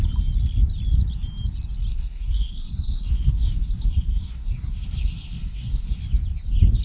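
Small birds chirping and twittering in many short calls and whistles, over a steady low rumble.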